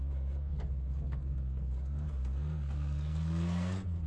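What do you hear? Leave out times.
Suzuki Samurai 4x4's engine working off-road, its pitch rising and falling as it is revved and eased off.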